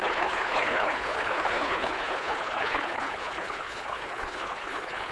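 Stream water running steadily, slowly fading.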